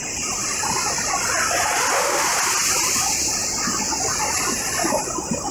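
Mediterranean surf at night: a wave breaking and washing up the shore, swelling to its loudest about one and a half seconds in and then draining away with a fizzing wash.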